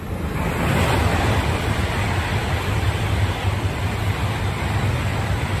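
Tohoku Shinkansen E5-series Hayabusa passing through the station at full speed without stopping: a rush of air and running noise that swells about half a second in and holds steady as the cars stream past.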